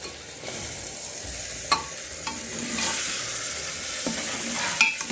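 Chopped tomatoes sizzling in hot oil and ginger-garlic-chilli paste in a pressure cooker, with the sizzle swelling partway through as they are stirred with a ladle. The ladle knocks against the pot a few times.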